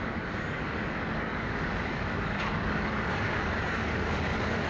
Ume. Holmsund Ferry Terminal. Ferry docking
Holmsund - Vaasa ferry docking and unloading.